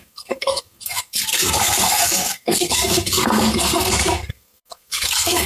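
Steel ladle scraping and stirring a thickening cornflour sauce around a stainless-steel kadai, in uneven strokes.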